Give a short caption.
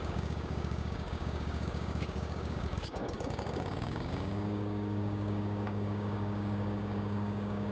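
Ferris Z3X stand-on mower's V-twin engine running unevenly at low speed.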